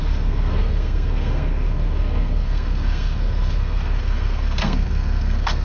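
Scania V8 truck engine idling with a steady low hum. Several sharp metal clanks come in the second half as the trailer's steel crank handle is handled.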